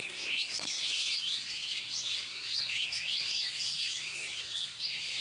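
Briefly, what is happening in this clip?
Many small birds chirping and twittering together in a dense, continuous chorus.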